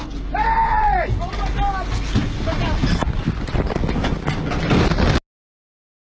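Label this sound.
shouting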